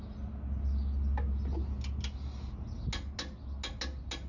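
Ratchet wrench clicking, with a few scattered clicks and then, about three seconds in, a quick run of clicks three or four a second, over a steady low hum.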